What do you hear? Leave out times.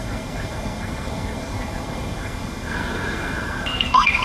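Water drops plinking.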